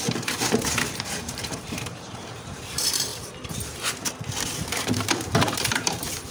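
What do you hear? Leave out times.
Stiff cardboard sheet being pushed and pressed into place over a wooden floor, scraping and rustling against the boards with irregular knocks.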